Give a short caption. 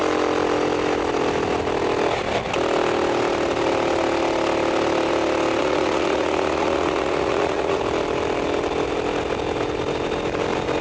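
Racing kart engine running hard, heard close up from on board the kart, its pitch dipping and climbing again several times with the throttle through the corners.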